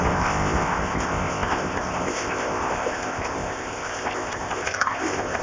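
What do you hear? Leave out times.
Swimming pool heard from underwater: a steady, muffled rush of water with crackling bubbles churned up by a swimmer's front-crawl strokes close by.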